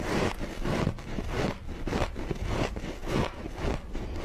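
Refrozen shaved ice being bitten and chewed close to the microphone: many sharp, irregular crunches and crackles, several a second.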